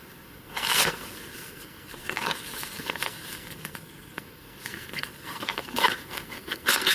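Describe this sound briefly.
Small white cardboard box being handled and opened: card flaps scraping and rustling in scattered bursts, with a few sharp taps.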